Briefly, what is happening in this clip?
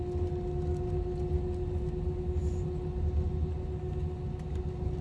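Jet airliner cabin noise while the plane rolls slowly along the runway after landing: a steady low rumble with a steady engine hum over it.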